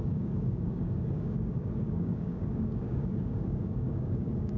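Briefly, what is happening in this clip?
Steady road noise heard from inside a car's cabin at highway speed.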